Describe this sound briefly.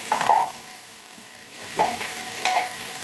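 Handheld shower head spraying water steadily onto a plastic floor-drain trap and into the open bathroom floor drain, with a few light knocks as the wet plastic trap parts are handled.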